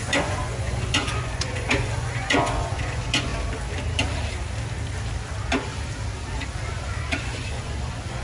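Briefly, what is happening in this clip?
A metal spatula scraping and knocking against a large steel wok as squid is stir-fried, with the oil sizzling.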